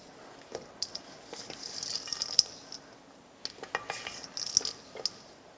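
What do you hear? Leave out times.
Spatula folding blueberries through a thick muffin batter in a stainless steel bowl: faint squishing with scattered light clicks and scrapes against the bowl.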